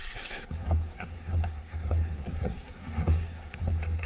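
Choppy water slapping against a Hobie kayak's hull: a low rumble broken by irregular short knocks, about two or three a second, loudest near the end.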